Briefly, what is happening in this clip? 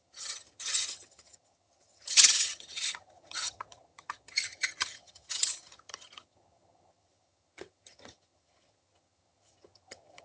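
Hands handling a plastic toy play set.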